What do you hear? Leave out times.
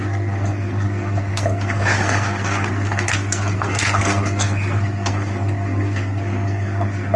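Light rustling and crackling of grated cheese being shaken from a plastic bag and spread by hand over a pizza, in two bursts.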